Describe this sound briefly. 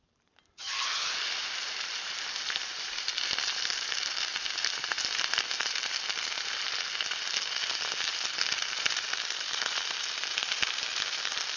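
Meat frying in a hot oiled pan over a campfire.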